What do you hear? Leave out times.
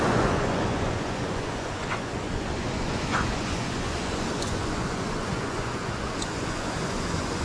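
Ocean swell surging and washing over a rock ledge, with wind buffeting the microphone.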